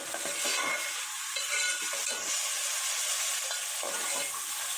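Sliced onions sizzling in hot oil in a pan, stirred with a metal ladle that scrapes against the pan now and then. The onions are being fried to a light brown.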